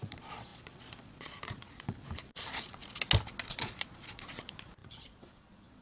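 Long knife cutting down through a fudgy brownie slab and scraping on parchment paper: a run of crinkling, scratching strokes with a few sharp clicks, loudest about halfway through, dying away about a second before the end.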